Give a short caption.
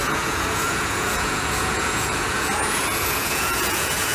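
Mercedes-Benz GLC F-CELL fuel cell system running on a test bench.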